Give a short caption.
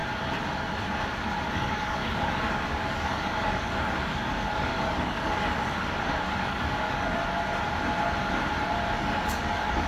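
Passenger train running at steady speed, heard from inside its rear cab: an even rolling rumble of wheels on the rails with a steady hum of several tones through it.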